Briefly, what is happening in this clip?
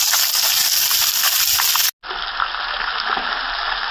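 Masala-coated fish pieces frying in hot oil in a shallow pan, a steady crackling sizzle.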